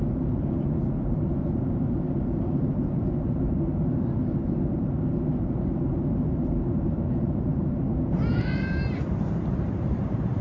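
Steady, loud airliner cabin noise inside a Boeing 737-800 in flight: a deep, even rush of engine and airflow noise. About eight and a half seconds in comes one brief, high-pitched, voice-like squeal.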